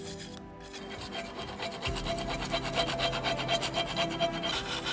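Hand wire brush scrubbing rust off the metal lid of an old coal iron: a rapid, continuous rasping scrape of steel bristles on rusty iron.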